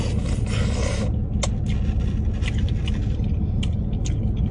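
A scrape about a second and a half long, then a sharp click and a few faint ticks: a utensil scraping food in a takeout container.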